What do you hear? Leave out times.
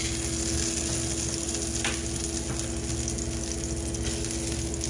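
Frying pan sizzling steadily with a crackling hiss of hot fat.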